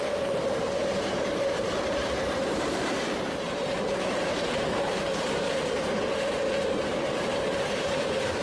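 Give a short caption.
Freight train of covered hopper cars rolling past close by, wheels clattering over the rails.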